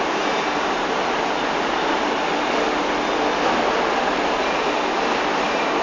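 Steady rushing noise of a factory floor, even and unbroken, with no separate weld clicks or bangs standing out.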